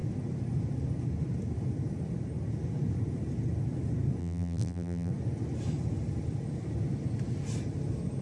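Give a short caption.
Iveco Stralis 570 XP truck on the move: its Cursor 13 straight-six diesel and the road noise make a steady low rumble, with a few short clicks scattered through.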